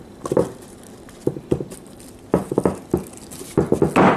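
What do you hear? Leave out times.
Snap-on plastic lid being pressed down onto a glass baking dish covered in plastic wrap.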